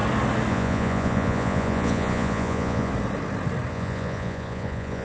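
Engine of a slow-moving vehicle running steadily, with a little road noise; it gets slightly quieter about three and a half seconds in.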